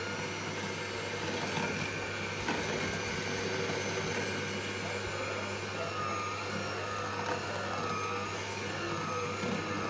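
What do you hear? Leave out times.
Electric hand mixer running steadily, its beaters churning a thick cake batter in a plastic tub.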